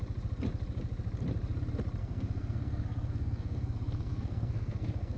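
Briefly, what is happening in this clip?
Four-wheeler (ATV) engine running as the quad drives along a bumpy dirt trail, with frequent small knocks and rattles.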